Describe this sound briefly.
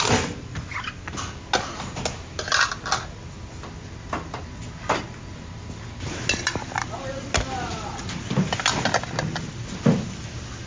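Steady hiss of a row of gas burners under simmering stew pots, with the clinks of a steel ladle against the yellow aluminium pots.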